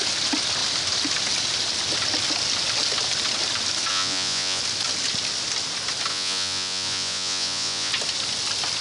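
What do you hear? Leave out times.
Heavy hail falling with rain, pelting pavement, puddles and parked cars: a dense, steady hiss made of countless small ticks of hailstones striking.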